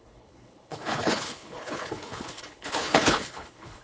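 Rummaging and handling noise, starting about a second in: a plastic zip-lock bag of 3D-printed blaster parts rustling, with the parts clicking inside as it is picked up.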